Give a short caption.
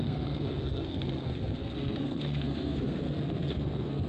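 Steady rushing ride noise from an electric unicycle rolling over a wet wooden boardwalk: wind over the microphone and tyre hiss on the wet planks, with a low hum and a few faint knocks.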